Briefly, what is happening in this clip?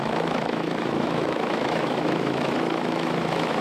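Helicopter hovering overhead with a load on its sling line: a steady, continuous rotor and engine noise with a low, even hum.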